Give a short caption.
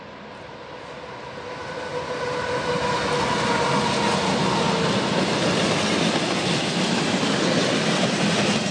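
CSX mixed freight train passing close by.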